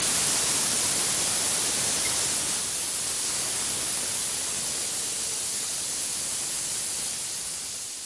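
Air hissing steadily out of a car tire as it is let down before its bead is broken on the tire changer, tapering off near the end as the pressure drops.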